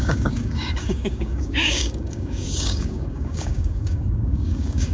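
Steady low rumble of outdoor background noise, with two short hissing sounds about two and three seconds in and a few faint clicks.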